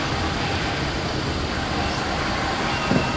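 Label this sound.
ambient noise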